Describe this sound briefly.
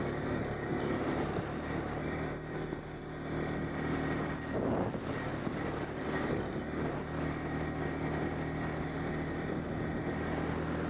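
ATV engine running steadily as the quad is ridden along a rough, leaf-covered trail. Its note dips briefly a few times, and there are a couple of sharp knocks from the rough ground.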